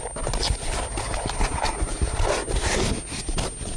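A small corrugated cardboard box being folded together by hand: a run of light knocks and taps as the flaps are creased and pushed into place, with brief scrapes of cardboard between them.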